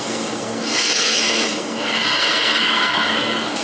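A woman breathing audibly and slowly while rolling her neck in a seated yoga stretch: a short breath about a second in, then a longer one from about two seconds in.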